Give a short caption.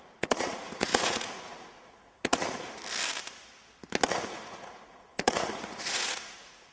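Cat 2 19-shot firework barrage (combination roman candle) firing.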